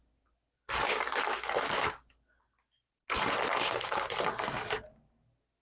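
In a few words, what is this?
plastic bag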